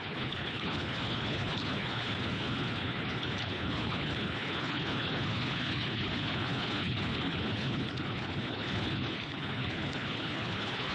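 Strong wind buffeting the nest cam's outdoor microphone: a steady rushing that swells a little in the middle, with a few faint ticks.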